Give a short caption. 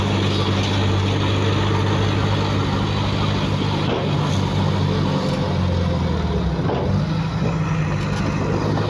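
Heavy construction machine's engine running steadily under load.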